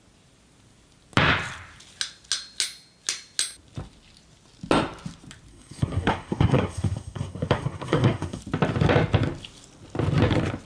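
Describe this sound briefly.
Hand-crank can opener on a metal can: a few sharp metallic clinks as it is clamped onto the rim.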